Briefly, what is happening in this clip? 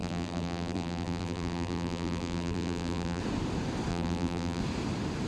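Ocean surf breaking and washing over a rocky reef and into a gully, a steady noise of churning water, with wind rumbling on the microphone.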